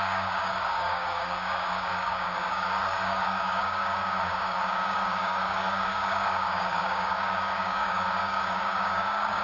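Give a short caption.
Quadcopter drone's motors and propellers whining steadily, picked up by the camera on board, the pitch wavering slightly as the drone flies.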